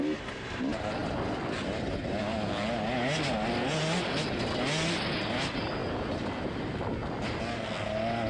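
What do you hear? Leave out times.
Two-stroke Husqvarna dirt bike engine revving hard and easing off over and over, its pitch rising and falling with throttle and gear changes as it is ridden through sand.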